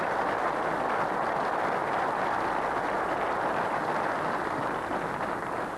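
Studio audience applauding steadily, easing off slightly near the end.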